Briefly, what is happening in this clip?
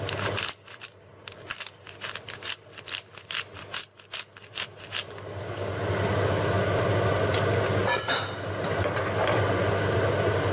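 A pepper mill grinding black pepper into a saucepan of white sauce.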